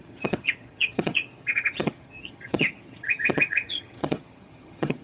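Short high chirps, some in quick runs of three or four, mixed with sharp clicks, from a small bird-like creature.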